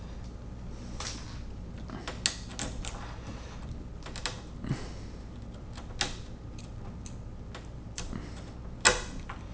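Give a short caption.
A wood chisel pushed by hand, paring out the shallow mortise for a door latch plate in the door's edge.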